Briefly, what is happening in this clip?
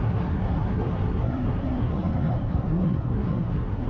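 Inside the cabin of a catless, tuned Audi S3: its turbocharged four-cylinder gives a steady low drone under constant tyre and road noise as the car cruises and slowly loses speed.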